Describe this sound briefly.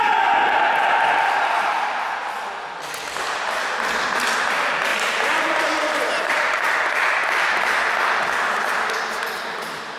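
Indoor futsal play in an echoing sports hall: the ball being kicked and bouncing on the hard court floor, with players shouting.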